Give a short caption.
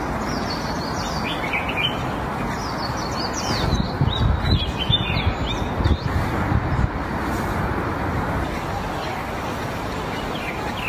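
Small birds chirping in short scattered calls over a steady outdoor hiss, with a giant panda crunching and chewing fresh bamboo shoots.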